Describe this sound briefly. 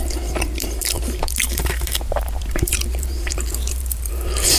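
Close-miked eating of sauce-covered buffalo chicken wings: biting, chewing and mouth smacking, with frequent sharp clicks, over a steady low hum.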